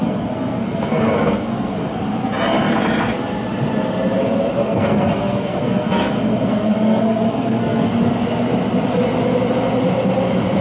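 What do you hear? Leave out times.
Inside a JR West limited express electric train as it pulls away and gathers speed.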